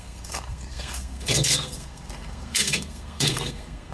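Footsteps crunching on gravel, a few separate steps, over a steady low rumble. Two short hummed voice sounds fall between the steps.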